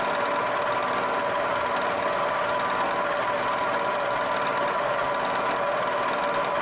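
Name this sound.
milling machine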